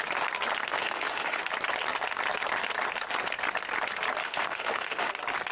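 Audience applauding, many hands clapping at once in a dense, steady stream.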